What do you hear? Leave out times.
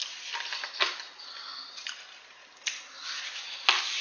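Close chewing of a bite of toasted keto bread topped with avocado and scrambled eggs.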